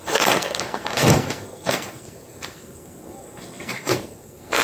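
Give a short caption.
Plastic snack wrappers crinkling and rustling as a bag of salad toppings is shaken out and a cracker packet is worked and torn open.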